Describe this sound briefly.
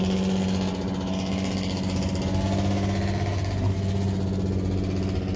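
Car engines running in a parking lot, a steady idling drone.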